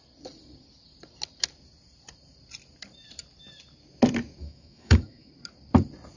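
Scattered light clicks of handling noise, then three dull thumps a little under a second apart.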